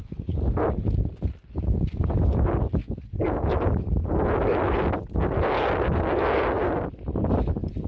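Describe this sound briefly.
Wind buffeting the microphone in gusts that rise and fall, with footsteps on a stony hill path.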